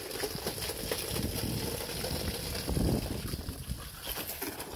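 A stream of water spraying and splashing against vinyl siding, rinsing off applied rust remover. A low rumble swells about three seconds in.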